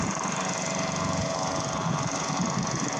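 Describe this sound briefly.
A 4 HP air-prop engine and propeller pushing an inflatable boat, running steadily at an even pitch.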